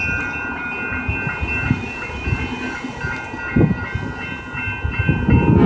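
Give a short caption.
An Amtrak passenger train approaching: a low rumble under a steady high ringing of warning bells.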